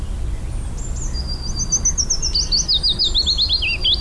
Walking Holme Digley
Birds and Bees. I don know what the main bird is but there is a Curlew once a couple of bees and a sheep.
Kirklees, UK